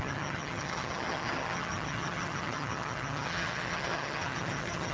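Steady, even hum of distant city traffic across the water, with a high, fast pulsing chirp repeating about five times a second.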